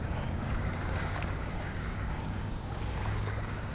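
Spinning reel being cranked steadily to bring in a hooked bass, a low steady whir with no break.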